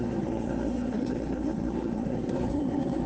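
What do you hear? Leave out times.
Airbrush air compressor running steadily, with a regular low pulsing.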